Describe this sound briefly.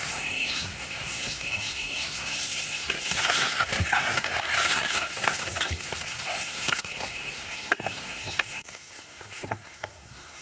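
Tall wet grass and leaves rustling and brushing against the camera as it is pushed through thick vegetation, with many crackles and snaps of stems.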